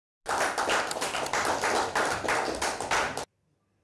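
Audience applauding, a dense patter of many hands clapping. It starts about half a second in and cuts off abruptly near the end.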